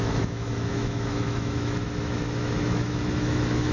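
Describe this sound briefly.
Honda CBR125R's single-cylinder four-stroke engine running at a steady road speed under a haze of riding noise.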